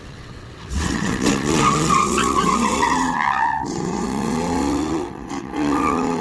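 Ford Mustang GT's V8 revving hard with its rear tyres squealing on asphalt in a burnout. The noise comes in loud about a second in, the engine pitch rises and falls several times, dips briefly near the end, then climbs again.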